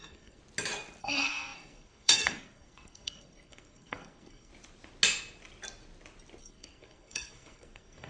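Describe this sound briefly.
Metal spoons and forks clinking and scraping on china plates and a bowl during a meal, a string of irregular sharp clinks with a few louder knocks.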